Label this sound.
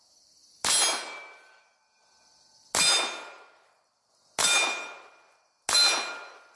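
pistol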